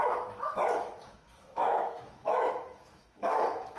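St Bernard barking repeatedly at a man at its kennel door, about six deep barks spaced roughly a second apart or less.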